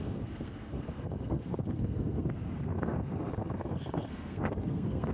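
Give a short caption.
Engine of the vehicle carrying the camera, running on the move.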